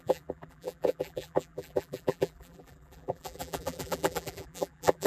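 Chef's knife chopping red bell pepper into small dice on a plastic cutting board: quick, even knife strikes about four or five a second, with a short pause about midway.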